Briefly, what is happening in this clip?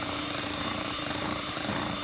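Electric hand mixer running steadily, its beaters whipping egg whites into meringue in a glass bowl, with a constant motor hum.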